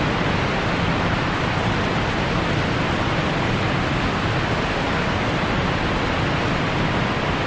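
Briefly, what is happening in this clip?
Steady, unbroken noise of rushing water, as from a waterfall or fast mountain stream close by.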